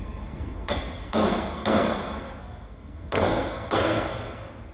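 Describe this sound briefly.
Copper-faced hammer tapping a large steel bar held in a lathe chuck, six sharp strikes in three groups, each leaving a short metallic ring. The workpiece is being knocked true against a dial indicator.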